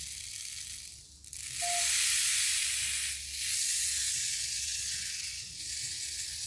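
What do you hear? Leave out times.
A steady hiss of fine granules pouring from a glass bottle onto paper over a metal pan.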